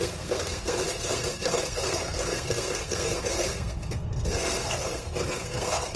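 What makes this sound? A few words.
chain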